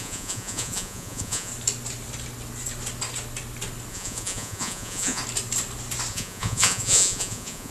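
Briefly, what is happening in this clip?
Irregular clicks and taps of a computer keyboard and mouse, a few at a time with gaps between, over a steady low hum.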